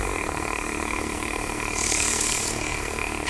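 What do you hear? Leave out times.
Nail airbrush's small compressor running with a steady hum and a regular pulsing.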